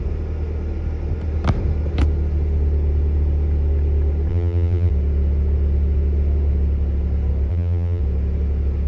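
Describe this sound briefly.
2008 Mercury Mariner's 2.3-litre four-cylinder DOHC engine idling steadily, freshly started, with a low rumble.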